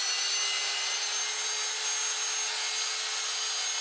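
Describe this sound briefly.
Dyson DC16 Animal handheld vacuum cleaner switched on with a click.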